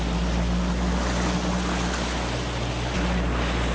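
Small motorboat's engine running steadily at cruising speed, a low drone under the rush and hiss of water spraying off the hull and wake. The drone shifts slightly about three seconds in.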